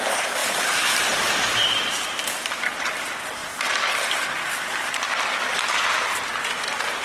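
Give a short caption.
Hockey skates carving and scraping on rink ice: a steady hiss, with a few sharp knocks.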